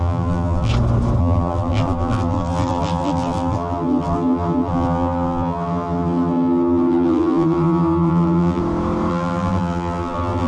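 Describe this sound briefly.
Car engine heard from inside the cabin, driven hard.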